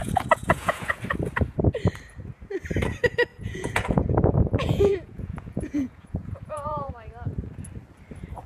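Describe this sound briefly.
Kick scooter clattering sharply against asphalt several times as the rider spins and attempts a tail whip, over a steady low rumble, with bursts of voices and laughter.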